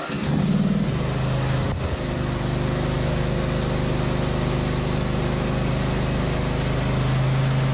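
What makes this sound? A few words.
lawn tractor engine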